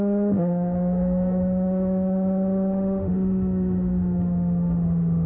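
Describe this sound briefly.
Yamaha MT-09's three-cylinder engine running through an Akrapovic exhaust while riding.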